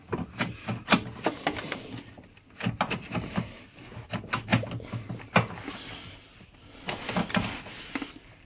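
Irregular metallic clinks, knocks and scrapes of a 16 mm spanner being worked free by hand from a cramped spot in an engine bay.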